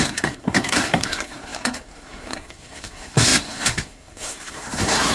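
Camping gear being handled and stowed: a quick run of clinks and knocks, one sharp knock about three and a half seconds in, then a scraping, rustling stretch near the end.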